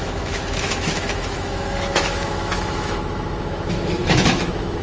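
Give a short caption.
Frozen chicken leg counting and packing machine running with a steady hum. Sharp clicks and knocks come at irregular intervals.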